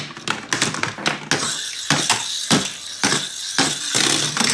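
Crazy 8 Crashers toy cars pushed by hand and knocked against the plastic Smash & Crash Derby track and a wooden tabletop: a quick, irregular run of sharp clacks and knocks.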